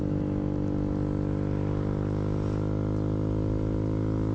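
Kawasaki Z125 Pro's 125 cc single-cylinder four-stroke engine running under way at a steady engine speed, holding one even pitch.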